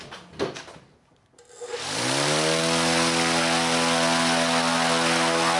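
Propeller on an alternator converted into an electric motor spinning up about one and a half seconds in, rising in pitch, then running steadily at full throttle: a loud steady hum over a rush of air.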